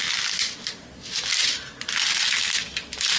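Clear plastic wrapping on a diamond painting canvas crinkling in several short bursts as it is handled.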